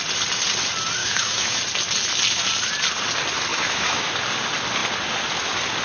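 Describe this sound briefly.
Water jetting from a garden hose and spattering onto soil and leaf litter: a steady, rain-like hiss and patter.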